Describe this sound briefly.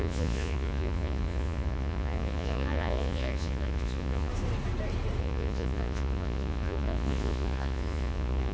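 Cabin sound of a NABI 40-foot suburban transit bus under way.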